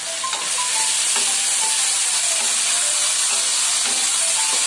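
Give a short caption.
Sausage pieces sizzling steadily in hot margarine in a wok.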